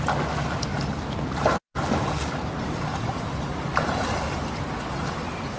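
Water sloshing and dripping as a cast net is gathered up and handled in shallow river water, with a few brief swishes, over a steady low hum. The sound drops out for a moment just under two seconds in.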